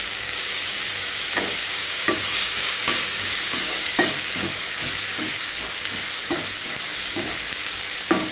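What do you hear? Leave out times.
Chopped beetroot and onion sizzling in oil in a nonstick pan.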